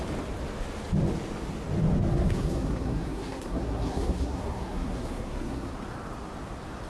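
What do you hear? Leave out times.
Thunderstorm: steady rain with thunder rumbling.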